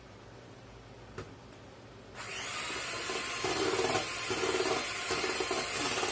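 Electric hand mixer switched on about two and a half seconds in, its motor running steadily as the beaters mix cake batter in a stainless steel bowl.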